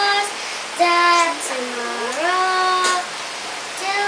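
A young girl singing solo, without accompaniment, in a few long held notes; the last note slides up and is held for most of a second.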